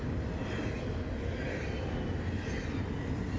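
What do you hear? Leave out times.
Double-stack intermodal freight cars passing close by at speed: a loud, steady rumble of steel wheels on the rails.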